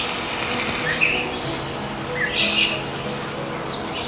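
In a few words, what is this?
cleaver chopping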